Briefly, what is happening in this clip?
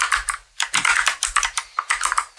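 Typing on a computer keyboard.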